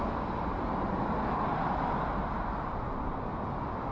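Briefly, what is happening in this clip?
Busy highway traffic.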